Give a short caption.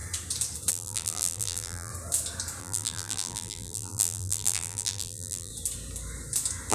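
Mustard seeds and urad dal crackling and popping in hot oil in a steel pan.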